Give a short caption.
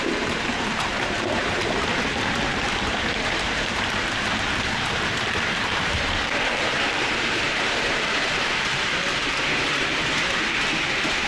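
Model trains rolling on the layout's track.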